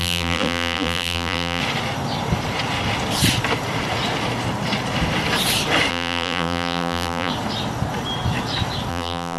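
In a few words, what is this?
camera reel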